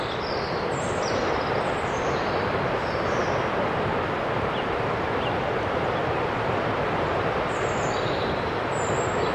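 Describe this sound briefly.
Steady rushing of mountain waterfall water.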